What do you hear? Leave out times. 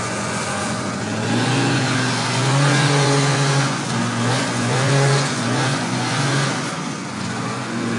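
Polaris Indy snowmobile's two-stroke engine running under way, its pitch rising and falling again and again as the throttle is opened and eased off.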